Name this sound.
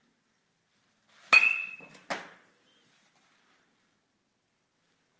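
baseball bat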